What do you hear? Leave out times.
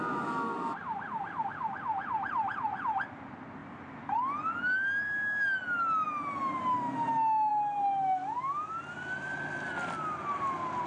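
Emergency sirens of fire apparatus responding.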